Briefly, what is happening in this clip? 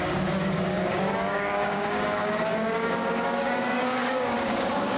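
Several dirt-track race car engines running hard together in a racing pack, their pitches rising and falling as the cars accelerate and lift on the oval.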